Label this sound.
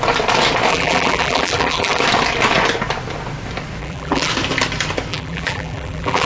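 plastic packaging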